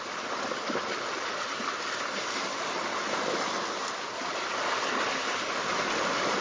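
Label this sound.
ocean waves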